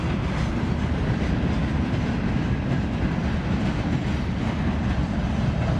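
Freight train passing on the adjacent railway line: the steady, loud noise of wagon wheels running on the rails.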